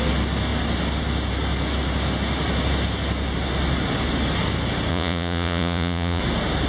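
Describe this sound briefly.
Motor boat under way: steady engine drone with a low rumble and water rushing along the hull, mixed with wind noise on the microphone. The rumble dips briefly a few times.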